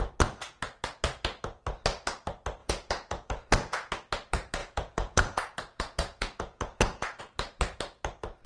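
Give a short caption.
Metal taps of tap shoes striking a wooden floor in a long, fast run of shuffle steps danced back to back, many quick rhythmic clicks.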